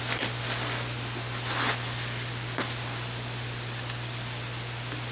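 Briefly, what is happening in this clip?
Handling noise from rifle parts or tools: three sharp clicks.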